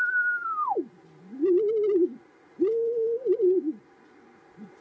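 Ham radio receiver whistling with the beat note of a homemade 12BE6 Hartley oscillator's 40-metre carrier as the oscillator is tuned. A single pure whistle holds high, drops steeply to a low note about a second in, then returns twice as shorter, wavering low tones. The pitch moves with the oscillator's tuning and with its drift, since it is quite unstable.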